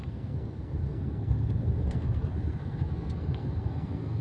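Steady low rumble, like background traffic or room noise, with a couple of faint clicks.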